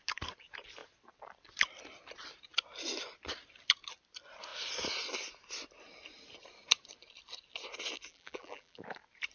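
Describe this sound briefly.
Close-miked chewing of a mouthful of smoked pork and rice, with crunches and many small wet mouth clicks, and a few louder bursts of eating noise spread through.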